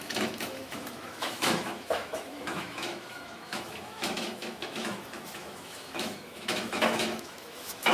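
Hand mixing raw potato sticks coated in egg, rice flour and spices in a stainless steel bowl: irregular wet taps and scrapes of the potato pieces against the steel.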